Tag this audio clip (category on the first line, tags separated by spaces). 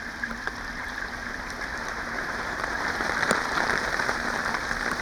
Soundscapes > Nature
natural-soundscape phenological-recording modified-soundscape artistic-intervention raspberry-pi field-recording data-to-sound